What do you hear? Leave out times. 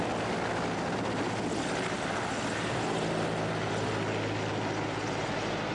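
Mil Mi-8MTV-1 twin-turbine helicopter running close by, a loud steady din of main-rotor beat and turbine noise.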